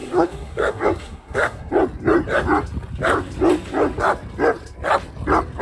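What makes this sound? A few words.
dog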